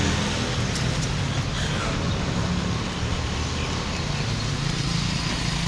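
Steady engine hum with an even hiss over it.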